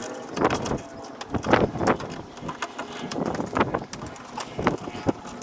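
Irregular metal clicks and clanks of hand tools working on bolts, about ten sharp strikes at uneven intervals, some ringing briefly.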